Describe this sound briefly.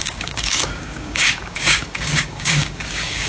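A paintbrush stroking acrylic paint onto a collaged paper page: faint, quick, scratchy swishes in an uneven run, now and then a dab as the brush is reloaded.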